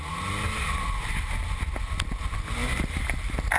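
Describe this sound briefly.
2001 Subaru Impreza 2.5RS's 2.5-litre flat-four held at revs.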